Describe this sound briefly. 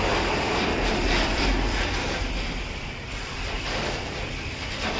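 Water spraying from a garden hose nozzle onto a car's body and wheel, a steady hiss of spray with splashing.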